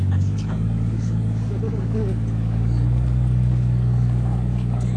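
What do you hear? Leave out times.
Vehicle engine running steadily.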